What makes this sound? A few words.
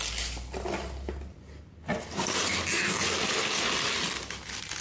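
packing peanuts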